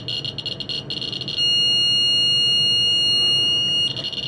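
Ludlum 177 Geiger counter clicking rapidly with each detection, then its count-rate alarm sounding a steady high-pitched tone for about two and a half seconds before cutting off, the clicks carrying on. The alarm means the count rate has crossed the alarm set point.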